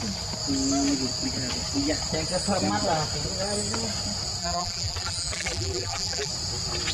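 Steady, high-pitched insect chorus of crickets or cicadas droning without a break, with a man's voice speaking Thai over it a few times and a sharp click about five and a half seconds in.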